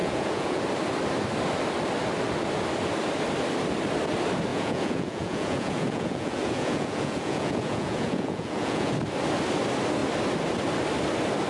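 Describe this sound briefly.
Ocean surf: waves breaking offshore and washing up the sand in a steady, continuous rush that swells and eases slightly.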